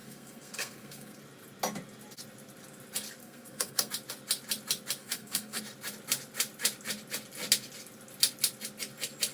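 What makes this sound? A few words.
knife chopping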